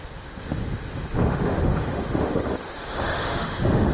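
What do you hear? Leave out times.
Small quadcopter's electric motors and propellers whining, swelling as it sweeps close past the microphone several times, under heavy gusty wind buffeting on the microphone.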